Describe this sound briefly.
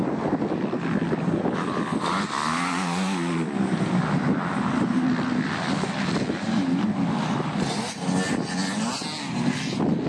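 Motocross bikes racing on a dirt track, their engines revving up and down as riders pass.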